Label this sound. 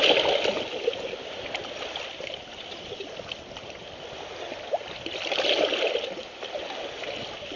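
sea waves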